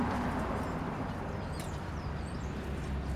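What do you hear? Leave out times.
Outdoor street ambience.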